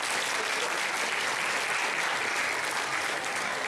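Audience applauding, a steady dense clapping that begins to die away near the end.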